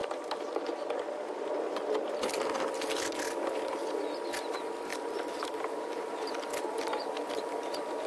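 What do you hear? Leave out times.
Microfiber cloth rubbing and scraping along a car door's window channel, giving faint scattered scratches and small clicks over a faint steady hum.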